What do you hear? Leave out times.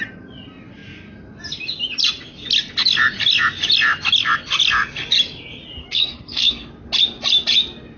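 Javan myna (jalak kebo) singing in long bursts of rapid chattering trills, harsh squawks and clicking notes, full of mimicked fills, broken by a few short pauses between phrases.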